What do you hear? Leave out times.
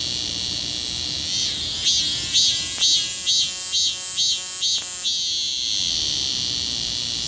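A cicada singing.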